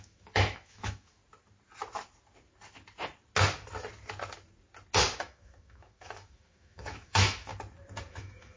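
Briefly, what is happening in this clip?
Plastic bottom cover of an HP OMEN laptop being pried off with a pry tool, its clips snapping free in a string of sharp clicks.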